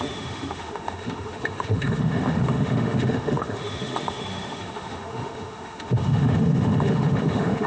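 Scuba diver breathing through a regulator underwater: a short high hiss on each inhale alternates with a longer low gurgle of exhaled bubbles, about two full breaths, with faint clicks throughout.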